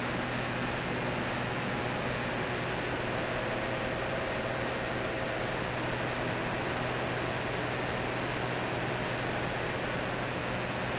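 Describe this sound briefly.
Small single-engine propeller aircraft's engine and propeller heard from inside the cabin: a very loud, unchanging drone with a steady low hum.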